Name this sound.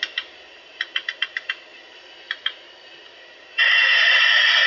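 static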